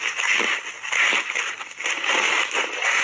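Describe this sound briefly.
Close-miked crunching of foamy reshaped ice coated in matcha powder, bitten off and chewed in big bites.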